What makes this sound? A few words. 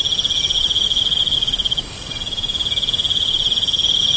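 insects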